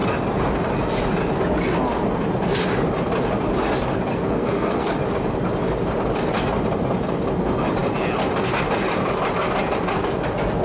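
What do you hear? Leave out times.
Chicago 'L' rapid-transit train running on elevated track, a steady rumble with frequent clicks of the wheels over rail joints.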